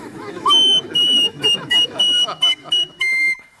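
Soprano recorder played shrilly: a quick string of about eight short notes on one high squeaky pitch, then a lower held note near the end.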